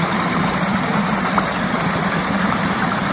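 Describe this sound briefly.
Small stream running steadily, the water rushing and gurgling over rocks.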